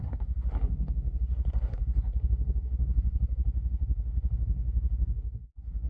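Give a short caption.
An engine idling with a steady low throb.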